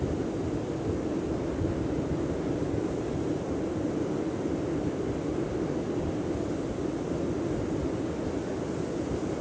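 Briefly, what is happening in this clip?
Steady seaside noise of surf breaking along a sandy shore, mixed with wind, an even rush with no single wave standing out.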